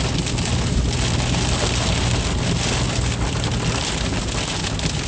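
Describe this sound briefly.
Heavy rain drumming steadily on a car's roof and windshield, heard from inside the cabin, with the hiss of tyres on the flooded road beneath it.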